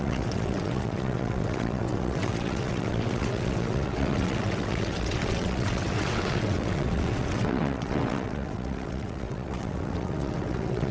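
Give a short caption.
A steady low mechanical hum, like a running engine, under a hiss that swells and fades a few times.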